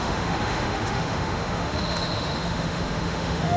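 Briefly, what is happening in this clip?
Steady trackside rumble as a JR Kyushu 817 series electric train approaches the level crossing.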